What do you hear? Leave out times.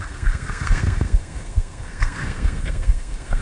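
Knocks and handling noise in a small fibreglass rowboat, with a low wind rumble on the microphone.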